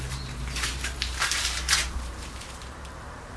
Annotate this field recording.
walk through the garden and listen to the surrounding sound on a Saturday afternoon